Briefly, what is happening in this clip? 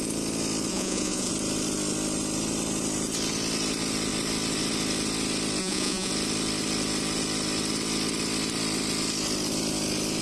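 Small engine driving a power sprayer pump, running steadily.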